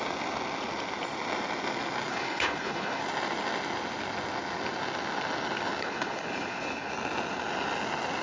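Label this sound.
gas torch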